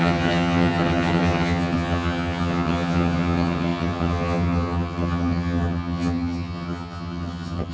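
A motor vehicle's engine running close by, its sound fading gradually as it moves off.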